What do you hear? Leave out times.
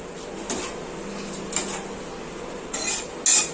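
Steel spatula knocking and scraping against a kadhai while stirring vermicelli in milk: about six separate clinks.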